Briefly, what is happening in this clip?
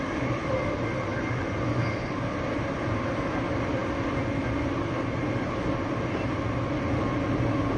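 Siemens Charger diesel-electric locomotive under way, its Cummins QSK95 diesel engine and traction motors running steadily with several held tones over rail noise.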